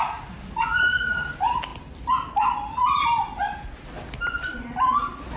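A young puppy yipping: about a dozen short, high yelps and whimpering barks in quick runs, with a short lull a little past the middle.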